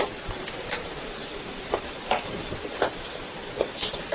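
Computer keyboard typing: about ten faint, irregularly spaced keystrokes.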